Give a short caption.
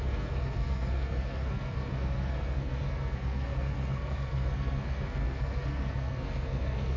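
Lovol 504 tractor's diesel engine running steadily.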